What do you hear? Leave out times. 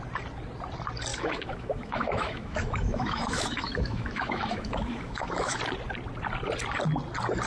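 Kayak paddle strokes on calm river water: the blades of a double-bladed paddle dipping in and lifting out, giving an irregular patter of small splashes and drips. It starts a moment in, after a brief silence.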